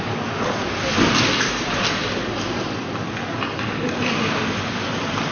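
Ice hockey rink sounds: skate blades scraping and carving the ice, with a few sharp clacks of sticks and puck, over a steady background hum.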